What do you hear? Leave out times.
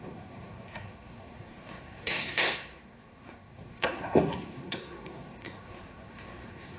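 Metal tools and parts clinking and knocking at a steel workbench and bench vise as a hydraulic line fitting is handled and fitted.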